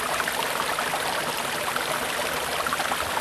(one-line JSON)
{"title": "Coleton Fishacre - 2012-09-19 Coleton Fishacre stream", "date": "2012-09-19 12:45:00", "description": "Recorded in 2012. A small stream running through the grounds of Coleton Fishacre, with the sounds of occasional inquisitive insects.", "latitude": "50.35", "longitude": "-3.53", "altitude": "87", "timezone": "Europe/London"}